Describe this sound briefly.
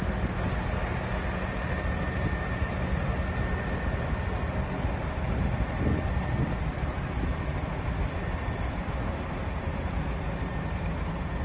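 Freightliner M2 grapple truck's Cummins ISC inline-six diesel running with a steady low rumble.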